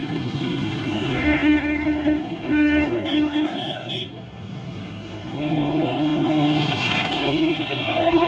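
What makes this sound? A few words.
train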